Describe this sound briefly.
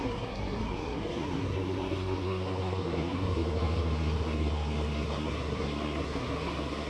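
Steady rushing of water pouring over a low-head dam spillway.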